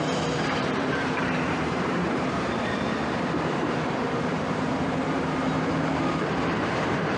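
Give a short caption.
Hydraulic excavators' diesel engines running steadily.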